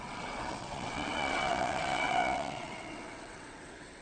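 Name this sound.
vehicle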